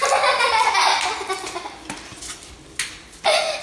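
Young children laughing and giggling, then a quieter moment, then a high-pitched child's voice again near the end.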